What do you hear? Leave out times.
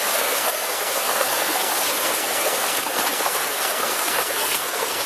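Rushing water of a forest stream and a small waterfall: a steady, noisy rush that jumps in level and tone several times across the stretch.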